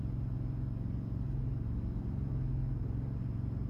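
Steady low mechanical hum with a few fixed tones, unchanging throughout.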